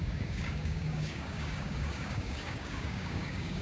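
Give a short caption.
Wind rushing and buffeting on a phone microphone, a steady noise.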